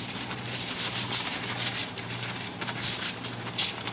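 Granulated sugar poured from a plastic bag onto aluminium foil, the granules hissing and rustling on the foil as the bag crinkles. A low steady hum runs underneath.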